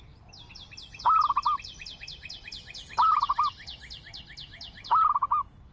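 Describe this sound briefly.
Zebra dove calling.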